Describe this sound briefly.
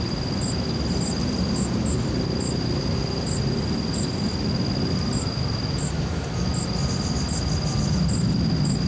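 Insects, crickets by their sound, trilling in the undergrowth.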